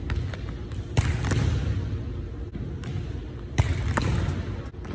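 A volleyball spiked off an Acuspike hitting machine: a sharp hand-on-ball smack about four seconds in, the loudest sound here. Earlier and after it come thuds of volleyballs bouncing on the hardwood floor, echoing through the gym.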